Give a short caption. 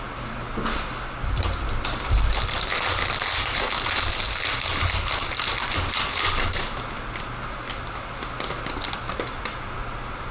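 Rigid plastic card holders clacking as they are set down and handled.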